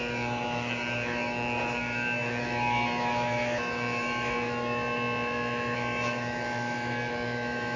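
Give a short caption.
Corded electric hair clippers with a grade 1 guard running steadily, a mains-hum buzz whose tone shifts slightly as the blades pass through hair on the head.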